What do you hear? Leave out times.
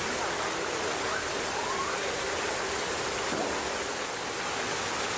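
Steady rushing of running water, with a few faint, short rising calls now and then.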